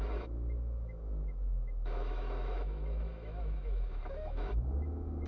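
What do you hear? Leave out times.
Car engine and road noise heard inside the cabin: quieter while the car waits.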